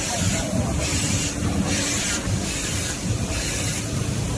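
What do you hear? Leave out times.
Automatic facial tissue production line running: a steady mechanical hum and rumble of the machinery.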